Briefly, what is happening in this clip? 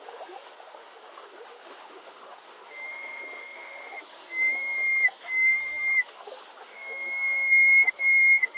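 Hoopoe lark singing: first a quick run of short whistled notes slowing into a few spaced ones.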